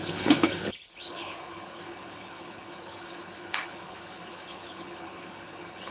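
Knocks and clatter as a metal pan with a wooden spoon in it is handled, cutting off about half a second in. Then quieter outdoor background with small birds chirping, and a single sharp tick about three and a half seconds in.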